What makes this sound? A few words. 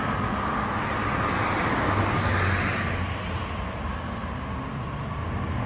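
vehicle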